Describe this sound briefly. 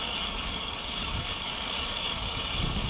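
Hand-held blue pyrotechnic flare burning with a steady high hiss.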